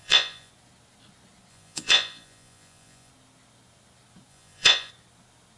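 Three sharp clacks of Go stones being placed, from the online Go client's stone-placement sound, spaced about two to three seconds apart.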